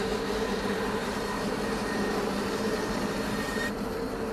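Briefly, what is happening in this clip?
Bandsaw running with a steady hum while cutting red ironbark into woodturning blanks.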